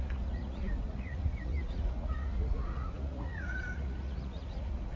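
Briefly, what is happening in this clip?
Birds calling: scattered short, high chirps and whistles, some gliding up or down in pitch, over a steady low rumble.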